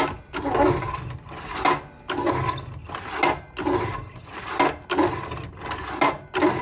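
Mitre saw head repeatedly pushed down and let spring back up on its freshly lubricated pivot, about six strokes, each ending in a sharp clack, with scraping and a brief high squeak between strokes.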